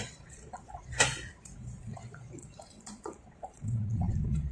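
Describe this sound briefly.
A metal ladle clinking and scraping against a stainless steel pot while stirring thick egg curry: a series of irregular sharp clinks with wet stirring sounds.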